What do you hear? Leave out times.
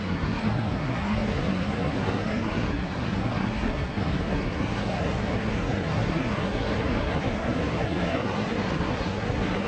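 Ocean surf breaking along the beach, a steady rushing noise, with wind rumbling on the microphone.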